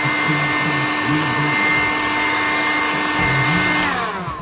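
Electric heat gun running, its fan blowing steadily with a whine, then switched off about four seconds in, the whine falling away as the fan winds down.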